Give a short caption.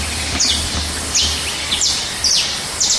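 Jungle ambience recording.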